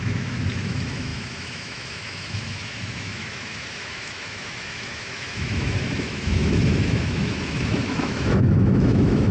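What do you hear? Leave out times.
Heavy rain pouring steadily and splashing into running water.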